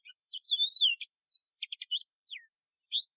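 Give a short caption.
Yellow-fronted canary singing a long, fast, unbroken run of high twittering notes and quick slurred whistles.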